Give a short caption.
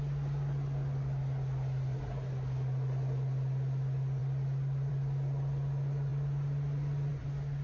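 Straight-piped Ford Focus ST's exhaust droning at a steady pitch while cruising, heard from inside the cabin over road noise.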